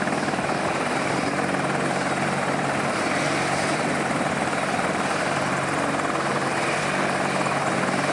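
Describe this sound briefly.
Boeing AH-64 Apache attack helicopter running steadily.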